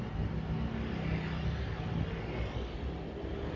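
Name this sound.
motor scooter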